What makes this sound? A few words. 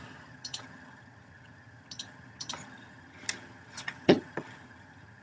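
computer clicks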